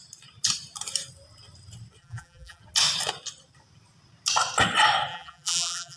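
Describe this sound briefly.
Close-miked chewing and mouth sounds of a man eating rice and grilled fish, with sharp clicks of a metal spoon against the dishes.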